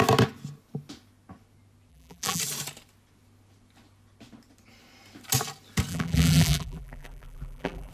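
Objects being handled at a kitchen counter: a sharp knock, a few small clicks, a short rustling burst, then a longer, louder noise with a low rumble about five and a half to six and a half seconds in.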